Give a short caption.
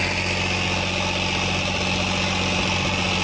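John Deere 5105 tractor's three-cylinder diesel engine running at a steady speed.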